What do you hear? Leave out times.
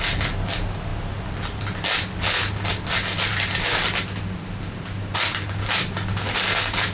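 5x5 twisty puzzle cube being turned rapidly by hand: its plastic layers click and clack faintly in quick, irregular runs, with brief pauses between bursts of turns.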